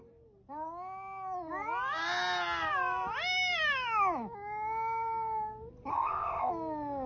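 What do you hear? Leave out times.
Domestic cat yowling in a standoff with another cat: a series of long, drawn-out wails that rise and fall in pitch.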